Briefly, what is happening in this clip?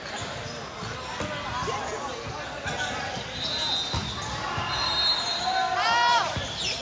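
Indoor gym during a volleyball match: sneakers squeaking on the hardwood court, volleyballs being hit and bouncing with sharp smacks, over indistinct voices of players and spectators echoing in a large hall.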